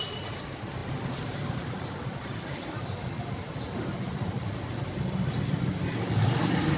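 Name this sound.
vehicle engine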